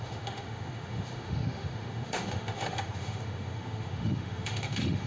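A few sharp clicks and taps from handling a paint brush, paint pot and potato stamp, the loudest about two-thirds of a second apart near the end. They sit over a steady low background rumble.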